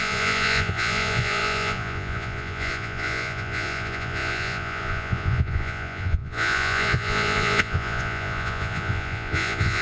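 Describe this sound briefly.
Engine of a 65cc youth dirt bike, heard from a camera mounted on the bike, repeatedly revving up and dropping back as it is ridden hard over rough trail.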